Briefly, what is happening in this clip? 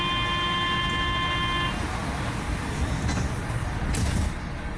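Athens metro Line 2 train running, a steady low rumble inside the car.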